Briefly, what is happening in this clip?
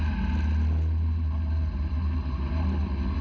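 Sport motorcycle engine running at low revs in first gear, heard close up from a microphone mounted on the bike, with a heavy steady low rumble.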